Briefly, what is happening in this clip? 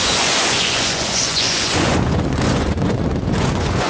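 Freefall airflow buffeting the camera microphone.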